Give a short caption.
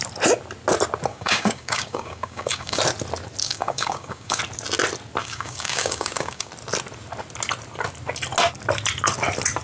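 Close-up sounds of a person eating chicken and mutton biryani with curry by hand: steady wet chewing, lip smacks and crunching, with fingers working through the rice and curry.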